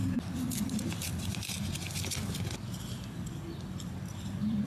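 Hand trowel digging into garden soil: a quick run of crisp scrapes and crunches that stops about two and a half seconds in, after which it goes softer.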